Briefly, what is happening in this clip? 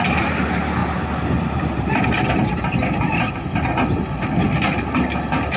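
Tata Hitachi crawler excavator at work, its diesel engine running steadily as the bucket digs and swings.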